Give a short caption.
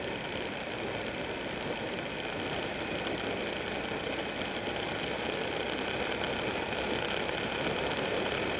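Buell 1125R's V-twin engine running steadily at cruising speed, heard from on board the moving motorcycle with road and wind noise.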